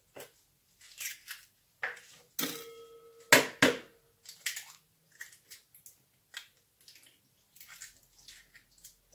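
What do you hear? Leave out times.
Scattered taps and clicks as eggs are cracked and separated.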